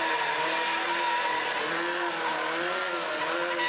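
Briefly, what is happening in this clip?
Sport motorcycle engine held at high revs during a burnout, its pitch wavering up and down as the throttle is worked. The spinning rear tyre squeals against the pavement.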